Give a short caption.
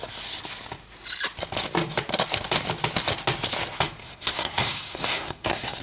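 Hands handling a fold-out cardboard Blu-ray digipak with clear plastic disc trays: irregular rustling and scraping of card.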